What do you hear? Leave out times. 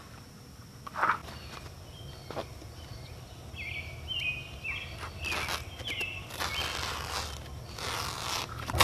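Scraping and rustling of carpet being cut and handled with a utility knife, with short bird chirps repeating throughout.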